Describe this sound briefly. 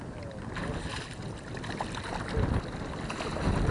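Strong wind buffeting the microphone over choppy lake water as a hooked bass is reeled to the boat.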